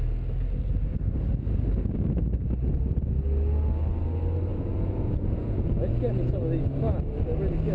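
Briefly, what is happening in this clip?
Honda S2000's four-cylinder engine heard from inside the cabin, first running at low revs while the car rolls along.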